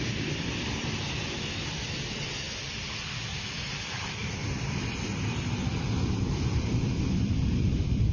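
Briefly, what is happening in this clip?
Jet engines of a DHL Boeing 757 cargo plane running as it slides down the runway, a steady loud roar and hiss with wind rumbling on the microphone.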